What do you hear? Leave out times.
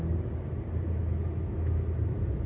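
Car engine and tyre noise heard from inside the cabin while driving: a steady low rumble with a faint engine hum.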